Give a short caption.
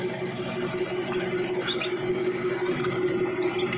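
Newly hatched Brahma chicks peeping a few times, short high chirps.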